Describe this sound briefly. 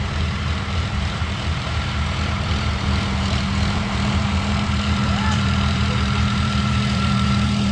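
Sonalika tractor's diesel engine running steadily under load as it pulls a tilling implement through sandy soil, growing louder as it comes closer.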